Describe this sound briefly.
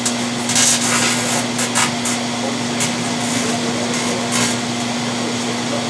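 Microwave oven running with a steady low hum.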